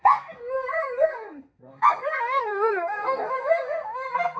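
German Shepherd complaining in long, wavering howl-whines, its pitch sliding up and down: a short call, then a longer one about two seconds in. It is the dog's vocal protest at being asked to roll over.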